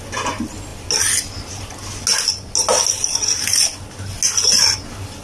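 A fork stirring thick shrimp okoy batter in a stainless steel pan, scraping against the pan in about four short spells.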